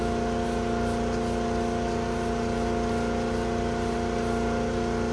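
Trigger spray bottle squirting wheel cleaner onto a wheel and tire in quick faint hisses, about two a second, stopping a little before the end. Under it a loud, steady machine hum with several held tones.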